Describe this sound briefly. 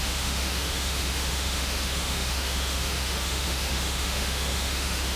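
New Holland combine running with its unloading auger engaged, pouring soybeans into a grain wagon: a steady, loud rush of noise over a low engine drone.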